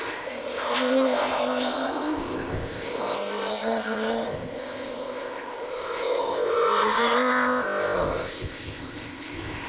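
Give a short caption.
Racing superbikes at high revs on a circuit, the engine note climbing and dropping with gear changes. Several bikes pass close by, each loud pass ending in a sharp drop in pitch.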